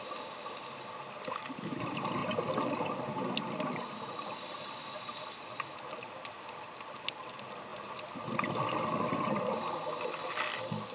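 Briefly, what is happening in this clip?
Underwater scuba breathing.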